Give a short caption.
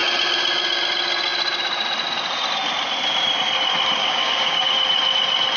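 OO gauge model train running along the track: a steady high-pitched whine that wavers and glides up and down in pitch, with fainter shifting tones beneath it.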